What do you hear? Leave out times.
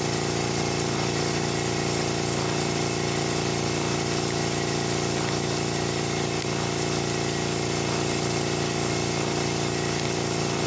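Small electric air compressor running steadily with a hum, supplying compressed air to a model steam engine.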